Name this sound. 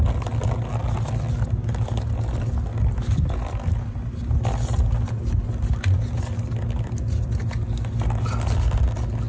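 draining water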